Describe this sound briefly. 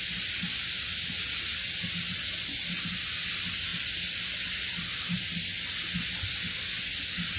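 Compressed-air paint spray gun hissing steadily as paint is sprayed onto car body panels, with a low rumble underneath.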